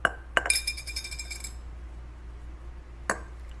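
Glass jar clinking while ingredients are put into it: two sharp taps, then a high ringing clink that hangs for about a second, and another knock about three seconds in.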